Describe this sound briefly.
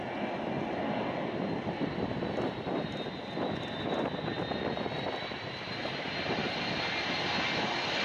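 Jet noise from the McDonnell Douglas MD-10 trijet's three General Electric CF6 turbofans on final approach with gear down.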